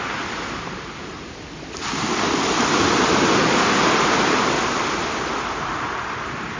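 Sea surf washing on a rocky shore: a steady rushing noise that swells just over one and a half seconds in and slowly ebbs away.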